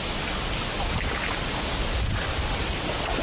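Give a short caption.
Shallow sand-bottomed feeder creek running and trickling around fallen logs.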